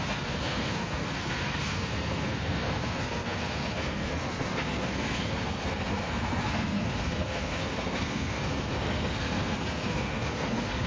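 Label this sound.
freight train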